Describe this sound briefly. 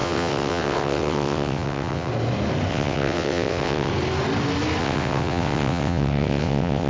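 UMP dirt Modified race cars' V8 engines running loud around the dirt oval, pitch wavering as they come off the throttle at the checkered flag.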